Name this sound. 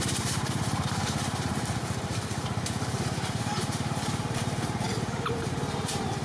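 engine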